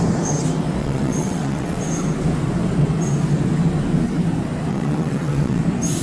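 Steady low hum and rumble of light-rail trains standing at the platform, with short high chirps every second or so.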